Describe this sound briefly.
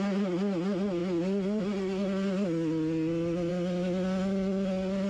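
1985 Honda CR125's single-cylinder two-stroke engine under race load, revving up and down as the throttle is chopped and reopened.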